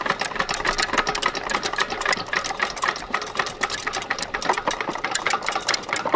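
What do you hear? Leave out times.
Westinghouse Comet ceiling fan running, its blades fitted without their mounting brackets, giving a rapid, even mechanical clatter.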